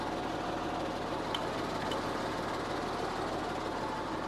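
Truck engine idling steadily, an even, unchanging drone.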